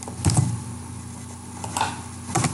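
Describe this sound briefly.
A few faint keystrokes on a computer keyboard, about half a dozen short clicks at irregular intervals, as text on a slide is edited.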